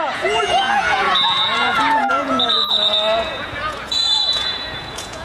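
Loud shouting from people at the side of a youth football pitch, with long drawn-out yells rising and falling in pitch, loudest at the start. A thin high whistle-like tone sounds three times in the second half over quieter voices.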